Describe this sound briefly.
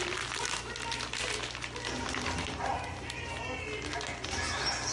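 Plastic zip-top bag crinkling and rustling in quick irregular crackles as it is handled and filled with cannoli filling for piping.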